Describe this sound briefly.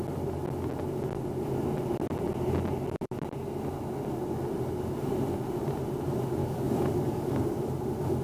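2010 Acura TSX's K24 four-cylinder at freeway speed, heard from inside the cabin: a steady low engine and intake drone through a CT-Engineering Icebox cold-air intake, mixed with road noise.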